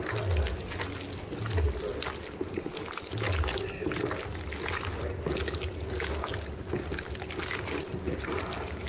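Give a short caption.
A hand in a plastic glove squishing and tossing chicken pieces in a wet egg-and-cornstarch marinade in a glass bowl. It makes irregular wet squelches and small clicks.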